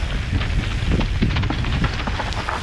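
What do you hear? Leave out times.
Wind buffeting a helmet-mounted camera's microphone during a fast mountain-bike descent, over the rattle and knocks of the bike on rough dirt singletrack.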